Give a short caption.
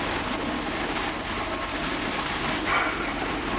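Steady mechanical din of a shoe factory floor: a dense rushing noise with fine clatter throughout.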